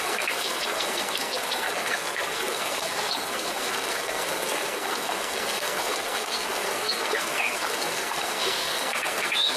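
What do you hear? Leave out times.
Shallow river rushing and splashing over a stony bed in a steady, even rush of water.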